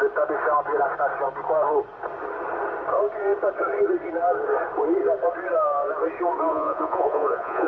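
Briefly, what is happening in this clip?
Voices of distant CB stations coming through a Yaesu FT-450 transceiver's speaker on upper sideband, narrow and thin-sounding, over band noise. They talk almost without a break.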